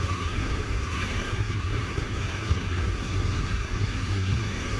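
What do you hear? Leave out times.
Single-cylinder go-kart engine heard from onboard the kart, its pitch rising and falling with the throttle through the corners over a steady low rumble.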